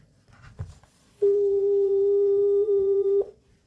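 Ringing tone of an outgoing phone call through a smartphone's speaker: one steady low tone lasting about two seconds, starting about one and a half seconds in.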